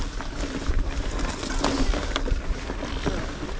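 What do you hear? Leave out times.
Wind buffeting the microphone on the move, a heavy uneven rumble, with scattered clicks and knocks throughout.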